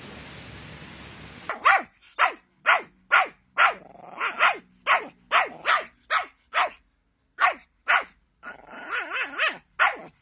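Steady rain for the first couple of seconds, then a small long-haired dog barking sharply and repeatedly, about two barks a second, with a short break midway and softer whining between barks in places.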